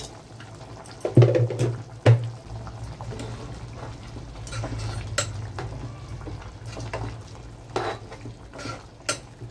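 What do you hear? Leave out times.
Metal spoon stirring and scraping chicken in a wet spiced gravy inside an aluminium pot, with frequent clinks against the pot and a few louder knocks. A steady low hum runs underneath.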